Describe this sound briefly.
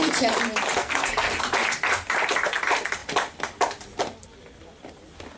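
Audience applause.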